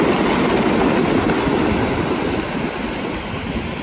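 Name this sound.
wind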